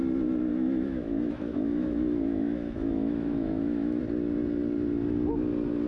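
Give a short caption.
Dirt bike engine under way on a rough trail.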